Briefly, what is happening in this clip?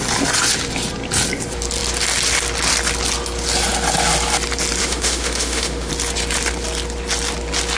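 Thin plastic crinkling and rustling as food is handled, with scattered light clicks and taps on a wooden cutting board. A faint steady hum runs underneath.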